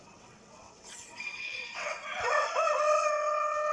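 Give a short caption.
Roosters crowing.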